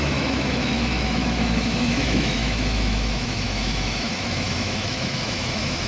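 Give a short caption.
Diesel engine of a Tadano truck-mounted crane running to drive the crane's hydraulics while it lifts a heavy steel beam.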